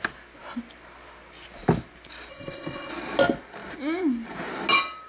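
A metal spoon clinks against a ceramic bowl four times, the last and loudest near the end leaving a short ringing tone. In between come slurps as glass noodles are sucked up, and a brief hum.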